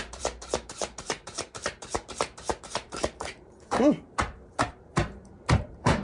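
Tarot cards being shuffled by hand: a quick, even run of soft card slaps about six a second that stops about three seconds in, followed by a few slower, sharper taps near the end.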